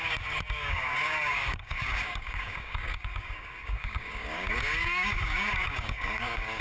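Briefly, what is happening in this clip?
Motocross dirt bike engine heard from a camera mounted on the bike, its revs rising and falling over and over as the rider accelerates, shifts and shuts the throttle along the track.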